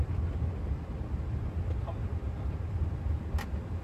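Steady low rumble in the cockpit of an Airbus A330 rolling along the runway after landing, with one sharp click about three and a half seconds in.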